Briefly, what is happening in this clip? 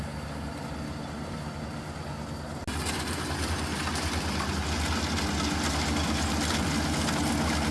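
Rice harvesting machine's engine running steadily under load.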